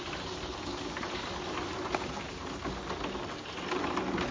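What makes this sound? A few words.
running water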